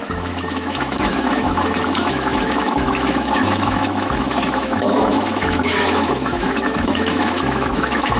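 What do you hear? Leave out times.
Chicken simmering in a reducing spiced broth in an aluminium wok, bubbling while a metal spatula stirs and turns the pieces, scraping and knocking against the pan.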